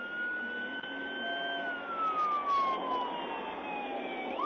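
Police car siren wailing: the tone climbs slowly for about two seconds, falls over the next three, then sweeps sharply back up near the end.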